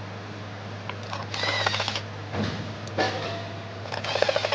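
Ratchet wrench turning in oil pan bolts, in three short bursts of rapid clicking.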